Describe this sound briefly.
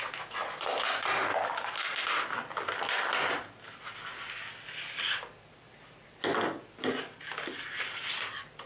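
Stiff clear plastic blister pack crinkling and crackling as it is pulled open and separated from its card backing.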